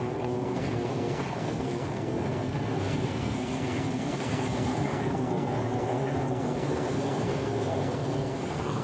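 Racing jet-ski engines running hard, a steady loud drone whose pitch keeps shifting.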